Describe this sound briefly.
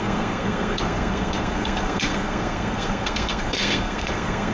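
Dual fuel pump assembly being handled: scattered light clicks and taps of its metal parts.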